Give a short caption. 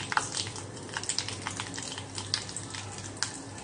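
Whole spices (bay leaf, star anise, cinnamon and cumin seeds) sizzling and crackling in hot oil in a nonstick kadai.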